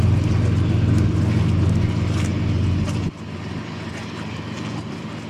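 Low, steady boat engine drone that cuts out abruptly about three seconds in, leaving a fainter even background noise.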